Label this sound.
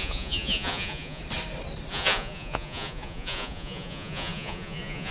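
birds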